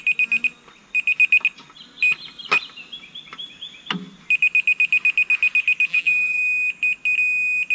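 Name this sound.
laser receiver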